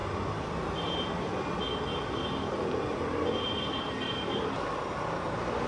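Steady city traffic noise from a busy road, with a few brief high squeals and a short click near the end.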